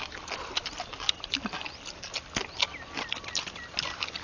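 People eating noodles with chopsticks: a string of short, irregular clicks and taps of chopsticks on bowls, mixed with chewing and slurping.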